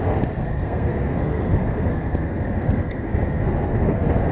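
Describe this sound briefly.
Steady wind rumble buffeting the microphone of a camera on a road bike riding at speed in a group, with faint scattered clicks.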